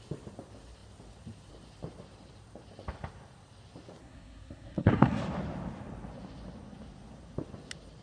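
Small ground fireworks on pavement going off with scattered sharp pops, then one much louder bang about halfway through whose noise fades away over a second or two.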